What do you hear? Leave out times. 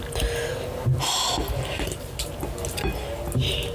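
Close-miked eating sounds of fufu with ogbono and ewedu soup, both sticky draw soups: wet, squishy chewing and lip smacks with many short sharp clicks.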